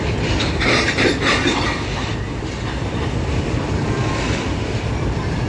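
Loaded freight train of open wagons rolling past, a steady low rumble of wheels on rail. About a second in comes a louder burst of metallic clatter.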